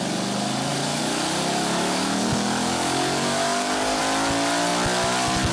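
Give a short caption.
V-twin motorcycle engines running.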